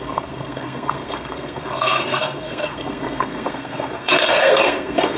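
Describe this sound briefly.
Pot of potato-and-pea curry boiling quietly.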